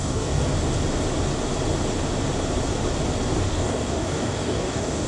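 Steady engine and road noise heard inside a moving car, a low rumble with no sharp events.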